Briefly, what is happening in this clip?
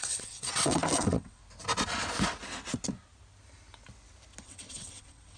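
Small plastic spiderling pot handled and opened in polystyrene packing: scratching and scraping.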